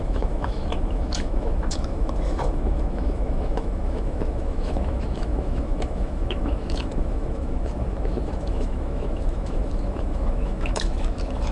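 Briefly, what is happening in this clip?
Close-up chewing and biting of grilled beef sausage, with wet mouth clicks and a few sharper clicks scattered through.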